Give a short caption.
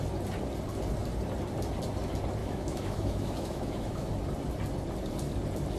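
Mixed ambience of a running shower and rain: a steady rush of water with scattered drip ticks, over the constant low hum of a washing machine.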